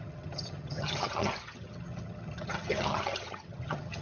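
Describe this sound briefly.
Giantex EP23113GB top-loading washing machine in its wash cycle.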